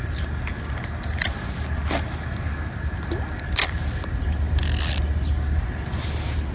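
Spinning fishing reel being handled: two sharp clicks, the second the loudest, with a short whirr of the reel about four and a half seconds in.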